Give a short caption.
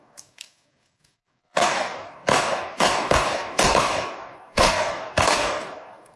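Handgun shots from several shooters firing at once.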